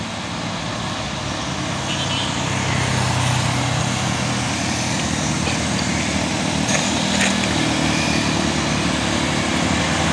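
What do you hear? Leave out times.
Uphill traffic.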